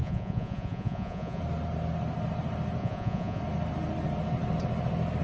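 Tractor engine running steadily, heard from inside the cab; about a second in its note firms up and a faint steady whine joins it.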